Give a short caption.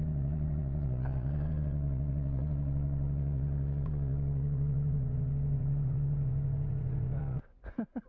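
Forklift engine running steadily at idle.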